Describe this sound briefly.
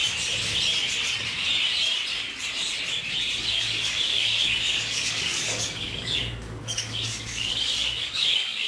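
Budgerigars chattering: a continuous dense twittering of many birds together.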